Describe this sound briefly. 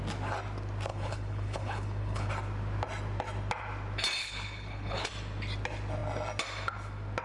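Kitchen knife chopping ugwu leaves on a wooden cutting board: a run of quick, uneven knocks of the blade against the board, over a steady low hum.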